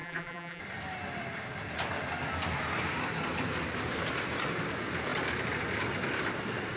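Small children's ride train of duck-shaped cars running on its circular rail track: a steady rumble of wheels on rail, with scattered clicks.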